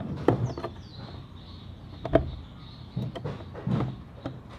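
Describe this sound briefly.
Hands working the oil drain cap, spring and mesh strainer off a Yamaha Zuma 125 scooter engine: scattered clicks and knocks of metal parts.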